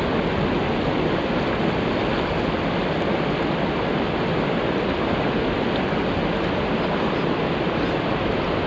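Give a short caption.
Steady rush of river current moving over a rocky riverbed.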